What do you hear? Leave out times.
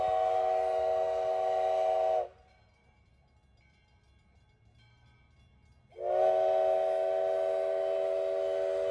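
Steam locomotive No. 148, an ALCO 4-6-2, blowing its multi-chime steam whistle as it passes: a chord of several steady tones. There are four blasts, long, long, short and long, the pattern of a grade-crossing signal. After the whistle stops, the quieter rumble of the passing train follows.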